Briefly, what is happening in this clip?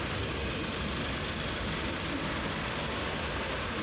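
Steady car engine and road noise heard from inside the car's cabin as it creeps forward in slow traffic.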